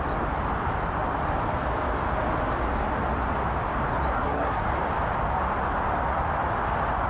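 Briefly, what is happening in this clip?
Distant jet engines of a Boeing 787 airliner climbing out, a steady rumble heard from the ground.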